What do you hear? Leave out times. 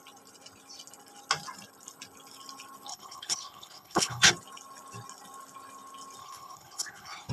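Thick mutton curry simmering and bubbling in a pan while a wooden spatula stirs and scrapes through it.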